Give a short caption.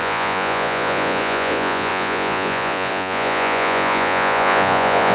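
Model trains running on the layout's track.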